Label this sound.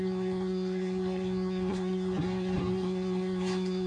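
electrical hum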